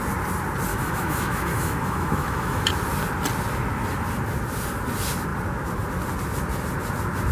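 Rustling and scuffing of padded winter clothing and boots as a person moves and kneels on gritty, snow-dusted concrete, with two sharp clicks about half a second apart some three seconds in, over a steady low background rumble.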